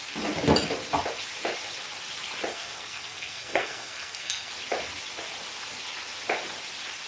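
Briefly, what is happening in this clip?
Fish frying in hot oil, a steady sizzling hiss, with irregular knocks of a knife cutting a red bell pepper on a plastic chopping board.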